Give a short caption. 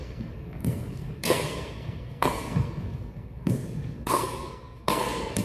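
Pickleball rally: paddles striking a plastic pickleball and the ball bouncing on a wooden gym floor, about ten sharp pocks at an uneven pace, each echoing in the large hall.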